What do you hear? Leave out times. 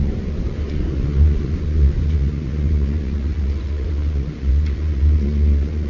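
A loud, steady low rumble with no clear pitch that carries on throughout.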